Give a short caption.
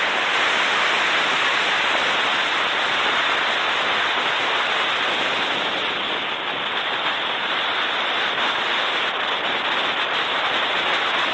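In-cabin noise of a BMW E36 M3 race car at speed.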